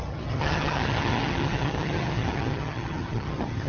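City street traffic noise: a loud rushing sound with a low rumble that comes in suddenly about half a second in and eases off near the end, with voices underneath.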